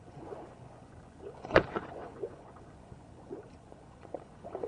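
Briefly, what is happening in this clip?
Rustling and clatter of a caught fish being handled and unhooked: a few sharp clicks and knocks from the metal fish grip and unhooking tool.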